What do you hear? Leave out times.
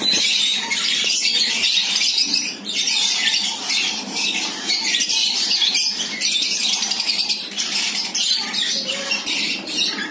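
A flock of caged lovebirds chattering: a dense, unbroken stream of shrill chirps and squeaks from many birds at once.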